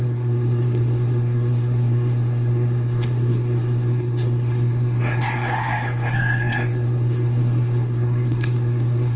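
A rooster crows once about five and a half seconds in, a call of about a second and a half that ends on a held note. It sounds over a steady low hum.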